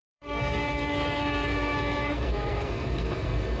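Indian Railways locomotive horn sounding one long blast of about two seconds that cuts off sharply, over the low rumble of a moving train.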